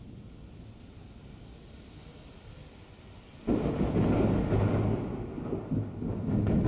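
Thunder: the tail of a rumble fades out, then a sudden loud clap about three and a half seconds in rolls on as heavy rumbling that swells again near the end.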